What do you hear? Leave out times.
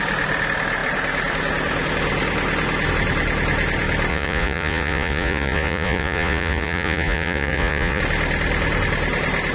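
Homemade band sawmill running, its band blade cutting through a large block of teak wood: a steady, even sawing noise with a high whine held over it.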